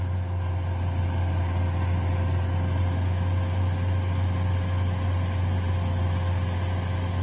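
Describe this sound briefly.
Laverda Fiatagri 3650 combine harvester running steadily while cutting and threshing wheat: a constant deep drone.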